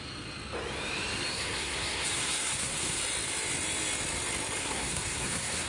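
Worx WU763 355 mm abrasive cut-off saw: its motor starts about half a second in with a rising whine as the disc spins up, then the abrasive disc bites into a steel bar, and a steady high grinding hiss runs on under the motor.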